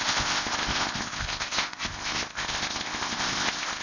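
Plastic bag of fine dry egg noodles crinkling as the noodles are squeezed and crumbled by hand into a pot, a dense crackle of many small snaps.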